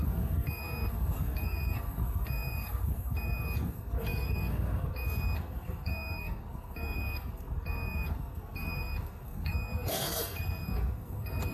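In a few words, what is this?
reversing alarm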